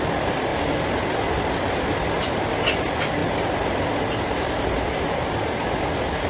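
Steady low room noise with a few light clinks of metal spoons against plates and bowls as people eat, about two to three seconds in.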